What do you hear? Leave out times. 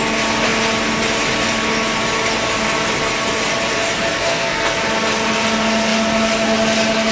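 Industrial machinery running steadily in a baling workshop: a constant mechanical noise with a steady hum of several tones that swells and fades a little at times.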